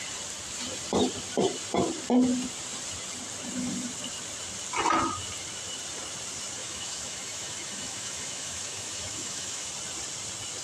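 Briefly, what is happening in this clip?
Tempe and sawi greens sizzling steadily in a frying pan as they are stir-fried, with a spatula knocking and scraping against the pan in irregular clusters.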